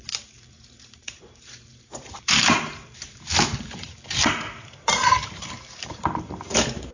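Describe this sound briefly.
Chef's knife cutting celery and cucumber on a wooden cutting board.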